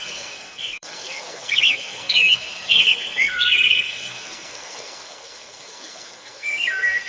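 Songbirds singing in a nature-sound background track: short warbling chirps and held whistled notes over a steady hiss, pausing for a couple of seconds past the middle. A split-second dropout about half a second in.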